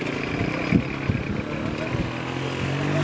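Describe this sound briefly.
Engine of a wooden ferry boat running.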